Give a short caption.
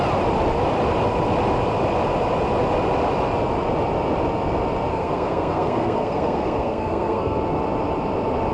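Wind rushing over the onboard microphone of an electric FPV flying wing in fast flight, with the motor and propeller whine as a steady tone on top.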